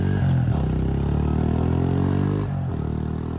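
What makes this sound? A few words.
pit bike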